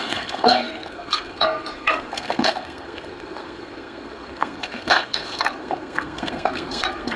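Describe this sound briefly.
Stainless steel bowl and pan clinking and knocking as chopped raw onions, tomatoes, garlic and dried red chillies are handled and tipped between them: a string of sharp metal clinks, some with a brief ring.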